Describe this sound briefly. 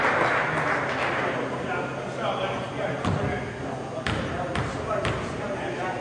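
Basketball game in an echoing gym: indistinct voices of players and spectators calling out in several stretches, over scattered thuds of the ball bouncing on the hardwood floor.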